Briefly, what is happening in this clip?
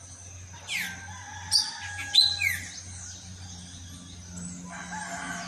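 Outdoor birdsong: birds chirping.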